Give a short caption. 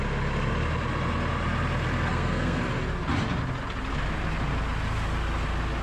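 Diesel engine of a Fermec loader running under work, its pitch stepping up and down as the loader handles corn-stalk bales, with a few brief knocks.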